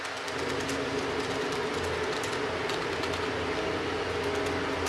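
A felting needle stabbing repeatedly through wool into a foam sponge, giving an irregular run of quick, soft ticks. A steady low hum runs underneath.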